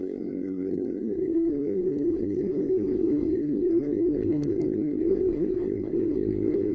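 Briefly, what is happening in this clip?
Motorcycle engine running steadily while riding along a road, heard from on the bike.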